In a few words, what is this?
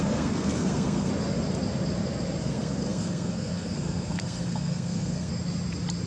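vehicle engine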